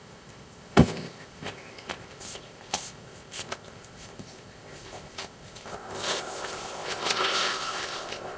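A sharp knock about a second in and scattered light clicks, then from about six seconds a rustling scrape as a scoop digs through popped popcorn in a popcorn machine, over a low steady hum.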